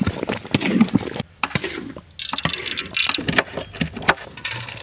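Steel cleaver chopping almonds on a cutting board: a run of irregular sharp knocks of the blade striking the board, after a short pause about one and a half seconds in.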